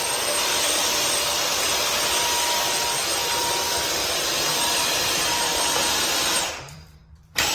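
Dyson V10 Animal cordless stick vacuum running steadily on its low power setting with the original Dyson filter fitted, a crevice tool sucking air just above a sheet of paper. Near the end the noise dies away for under a second, then comes back abruptly.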